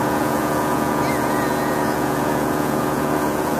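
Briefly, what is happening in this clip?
Boat engine running steadily at slow speed, a constant even hum with wind and water hiss over it.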